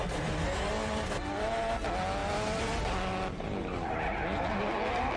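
Ford Fiesta rally car drifting in circles, its engine revving up and down while the tyres squeal and skid.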